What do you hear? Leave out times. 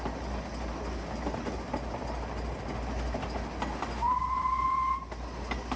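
Narrow-gauge steam locomotive Welsh Pony running, heard from its tender, with wheels clattering over the rail joints.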